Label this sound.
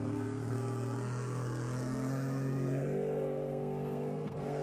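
pickup engine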